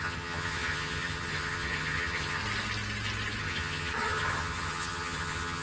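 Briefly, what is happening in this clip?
Breaded chicken cordon bleu sizzling steadily as it fries in a skillet of hot oil.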